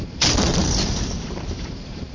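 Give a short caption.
A 40 mm saluting battery firing a gun salute.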